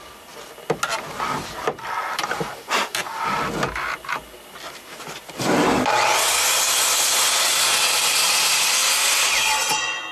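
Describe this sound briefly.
Wood being handled and rubbed or scraped in irregular strokes and knocks.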